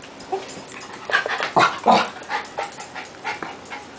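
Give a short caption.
A small terrier whining and crying in a string of short yips and whimpers, loudest in a cluster a little before the midpoint. It is having a tantrum because it wants to be let outside.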